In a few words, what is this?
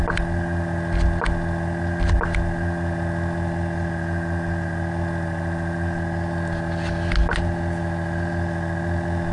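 computer clicks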